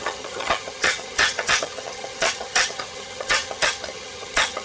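Hand staple gun driving staples through screen-printing mesh into a wooden frame, one after another as the mesh is pulled tight: sharp clacks, mostly in quick pairs, about one pair a second.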